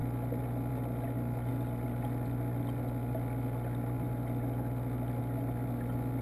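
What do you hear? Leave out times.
Steady hum of an aquarium water pump, heard underwater through the camera's waterproof housing.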